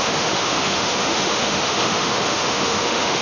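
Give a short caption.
Steady rain falling, an even hiss with faint individual drop ticks scattered through it.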